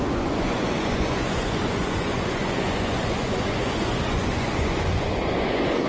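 Steady rushing of fast river current, with wind buffeting the microphone.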